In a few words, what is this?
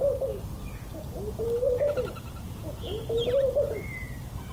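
dove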